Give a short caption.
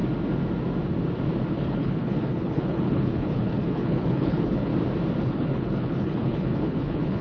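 Steady road and wind noise inside the cabin of a 2023 BMW 318i with its 1.5-litre engine, driving on the autobahn.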